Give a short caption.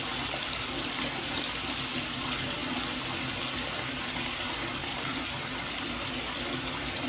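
Steady rush of running water in a tiled bathroom, like a shower or bathtub tap left on, with no change throughout.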